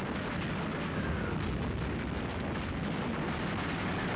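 Massed artillery barrage: many guns firing at once in a steady din, the blasts running together so that no single shot stands out.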